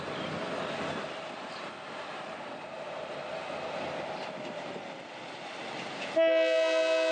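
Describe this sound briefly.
Diesel railcar of the State Railway of Thailand sounding its horn.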